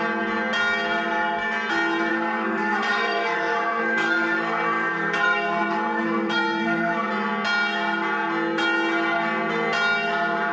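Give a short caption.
Several church bells in a village bell tower, struck by ringers in the belfry in quick, even succession and pealing without a break.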